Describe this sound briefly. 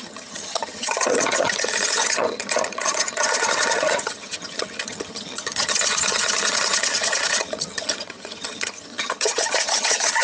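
A hand trigger spray bottle squirting thinner onto the bare sheet-steel cab floor in many short, irregular hissing bursts, with some rubbing on the metal between them.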